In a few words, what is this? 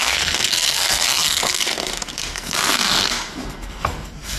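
packing tape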